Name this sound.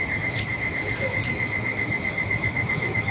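cricket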